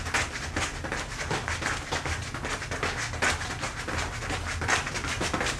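Footsteps of soft-soled beaded moccasin boots stepping and tapping on a foam play mat: a quick, uneven patter of several soft taps a second, with a few louder steps in the middle.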